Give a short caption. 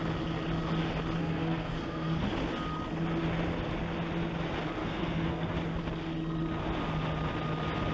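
The supercharged four-cylinder engine of a 2014 Kawasaki Ultra 300X jet ski, running at a steady cruising throttle with a constant drone. Under it are the rush of water off the hull and wind on the microphone.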